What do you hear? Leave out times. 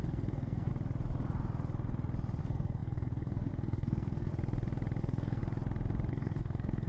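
Honda GB350's air-cooled 348 cc single-cylinder four-stroke engine and exhaust under way, pulling at a steady cruising throttle.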